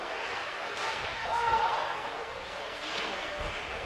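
Ice hockey rink during live play: a steady hiss of arena and skating noise, faint voices from the crowd, and a few faint knocks.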